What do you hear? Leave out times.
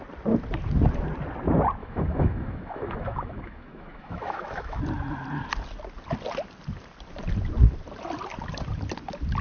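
Shallow water splashing and sloshing around a plastic sit-on-top kayak at the bank, with irregular knocks and bumps against the hull.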